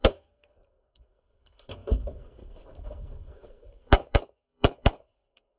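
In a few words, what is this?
gunshots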